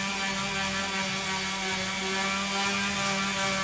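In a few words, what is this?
power drill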